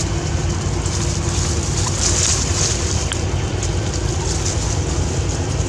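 Steady outdoor background noise with a high hiss that swells about two seconds in, and one sharp click a little past three seconds in.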